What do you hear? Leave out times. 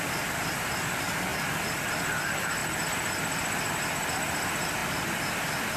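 Steady low rumble of an idling vehicle engine.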